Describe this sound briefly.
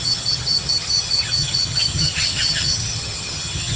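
A chorus of insects: steady high-pitched buzzing.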